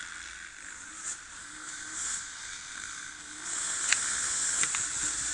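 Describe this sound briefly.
Dirt bike engines buzzing at high revs, the pitch rising and falling as the throttle opens and closes.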